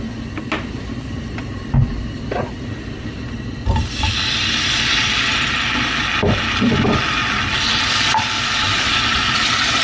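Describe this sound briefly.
A bath bomb fizzing in bathwater, with a low steady hum under the hiss.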